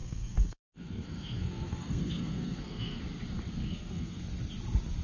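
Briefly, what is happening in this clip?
Outdoor ambience.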